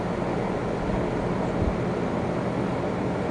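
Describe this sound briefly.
2009 Carrier Comfort four-ton heat pump running in cooling mode: a steady hum from its Copeland scroll compressor and condenser fan.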